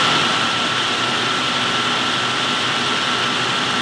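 Steady, faint background hiss of room tone with a thin, high, steady whine; nothing else happens.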